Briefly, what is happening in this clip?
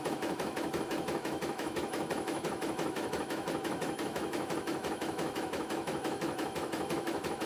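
CNY E900 computerised embroidery machine stitching a test design, its needle hammering at a rapid, even rate.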